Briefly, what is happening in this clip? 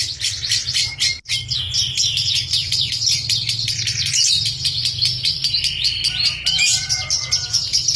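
Lovebird singing ngekek: a long, unbroken run of rapid, high chattering notes.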